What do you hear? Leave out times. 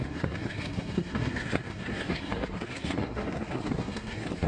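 Express passenger train running along the track, heard from on board: a steady rumble and rattle of the coaches with a dense clatter of wheels on rails.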